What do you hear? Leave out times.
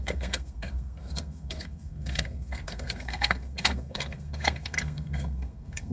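Irregular light metallic clinks and rattles as the steel parts of a brake caliper piston rewind tool (threaded rod, adapter plate and thrust disc) are fitted by hand against a front brake caliper.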